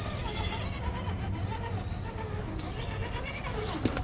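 Electric drive motors and gearboxes of two Axial RC crawlers (an SCX10 III Base Camp and an SCX10 II) whining as they crawl over rock, the pitch rising and falling with the throttle. A sharp click comes near the end, typical of tyres or chassis knocking on the rock.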